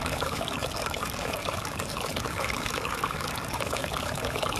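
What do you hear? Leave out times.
Small spring-fed brook trickling over stones in a narrow channel, a steady hiss of water.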